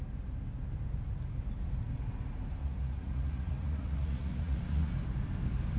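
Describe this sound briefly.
Diesel locomotive approaching, its low engine drone growing steadily louder with a few steady tones on top.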